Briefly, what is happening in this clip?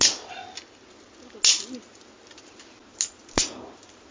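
Dry twigs snapping sharply, about five separate cracks, as they are broken by hand for kindling.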